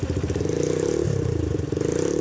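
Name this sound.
motorcycle engine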